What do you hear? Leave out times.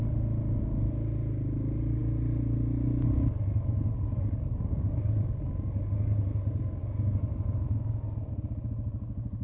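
Yamaha TW200's single-cylinder four-stroke engine running as the motorcycle rides along a dirt trail, heard from on the bike.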